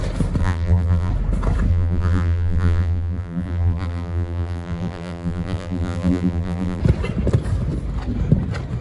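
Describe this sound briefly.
Hoofbeats of a horse cantering on a sand arena surface, a running series of short thuds.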